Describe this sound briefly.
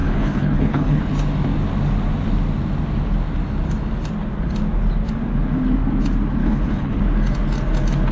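Street traffic: motor vehicle engines running close by, with a steady low hum and scattered clicks.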